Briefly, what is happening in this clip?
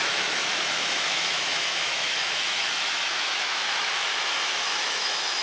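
Twin rear-mounted turbofan engines of a business jet running at low thrust as it taxis: a steady jet hiss and rumble with a faint high whine, slowly fading.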